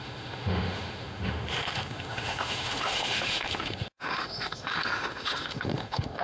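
Plastic toy tractor and trailer handled and moved over gravel, scraping and rattling with many sharp clicks. After a break about four seconds in, a plastic toy excavator arm clicks against loose stones.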